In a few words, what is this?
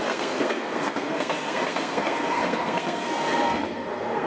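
freight train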